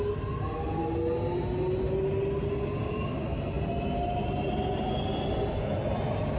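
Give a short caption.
Alstom-built North East Line metro train accelerating away from a station, heard from inside the car. Its traction-motor whine climbs in pitch in a series of rising steps over the steady rumble of the wheels on the rails.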